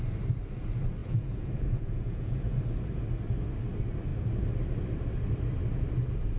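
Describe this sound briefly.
Steady low rumble of road and engine noise inside a moving car's cabin at highway speed.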